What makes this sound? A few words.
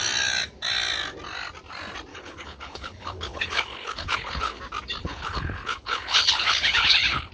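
gull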